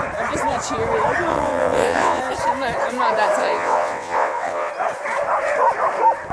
America del Nord - Sledding dogs
YT, Canada, 28 February